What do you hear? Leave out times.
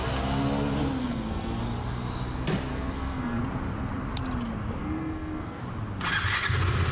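KTM RC 390's single-cylinder engine pulling away and accelerating up through the gears, its revs rising and dropping back at each shift. Wind rush grows as the speed builds.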